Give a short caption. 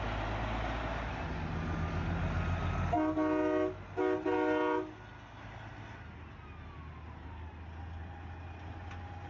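Diesel semi trucks running past.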